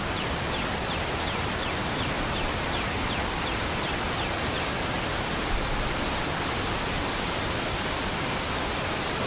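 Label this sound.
waterfall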